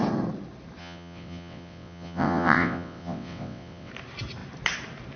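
Four-week-old Labradoodle puppies giving two short vocal sounds, one at the start and one about midway, with a few light sharp clicks between them.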